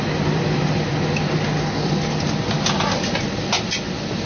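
Steady low hum inside the cabin of an Airbus A320 taxiing in to the gate, from its engines at idle and the cabin air. A few sharp clicks come in the second half.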